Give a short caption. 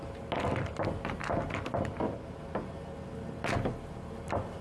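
Pool balls rolling on a table and clacking into one another.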